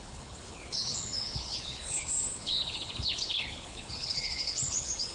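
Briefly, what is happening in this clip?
Songbirds singing in short, high, quick phrases in three bouts over a steady low background noise.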